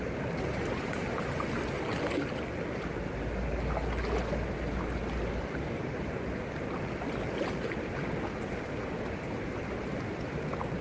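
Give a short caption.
Shallow, rocky river running: a steady rush of flowing water, with a few light splashes and ticks.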